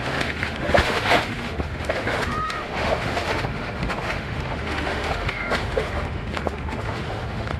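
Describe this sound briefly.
Sea water splashing and sloshing, with a steady low hum from a boat motor and a few louder splashes. There is wind on the microphone.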